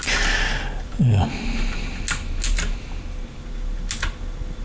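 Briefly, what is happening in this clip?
Scattered computer keyboard keystrokes and mouse clicks, as Blender shortcuts such as Alt+D are pressed.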